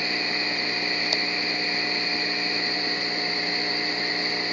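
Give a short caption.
Steady, unbroken chorus of crickets, a continuous high-pitched trilling at night.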